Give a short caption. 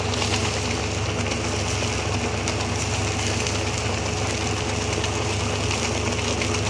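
A steady machine-like hum with a few held tones, over faint popping and spattering of thick tomato masala bubbling as it fries in a kadhai. The tomato's water is cooking off before the oil separates.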